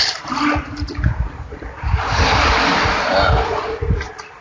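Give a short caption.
Shallow muddy water splashing and sloshing as the water is waded through and a caught swamp eel is handled, with a few brief wordless voice sounds.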